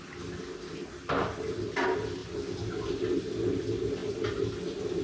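Kitchenware being handled on a wooden bench: two sharp knocks of containers set down, about a second and a half and one and a half seconds in, followed by a few lighter clicks.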